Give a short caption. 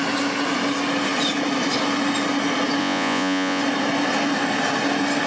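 Self-propelled tobacco harvester running.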